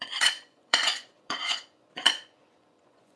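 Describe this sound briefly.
A metal utensil clinking against a cooking pot.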